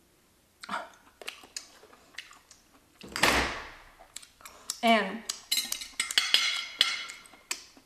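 Chopsticks, plate and a glass jar of kimchi clinking and clattering as the jar is handled, with scattered clicks from about half a second in and a busier clatter near the end. A loud breathy whoosh comes about three seconds in.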